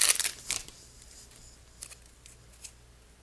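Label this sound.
card pack wrapper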